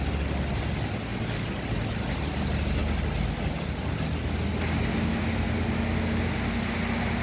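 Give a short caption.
High-pressure water jets from hoses hissing and splashing onto wet sand heaps in a steel barge hold, washing the sand into slurry, over a steady low engine drone from the pumping machinery.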